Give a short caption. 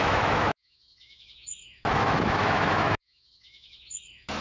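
Edited street ambience.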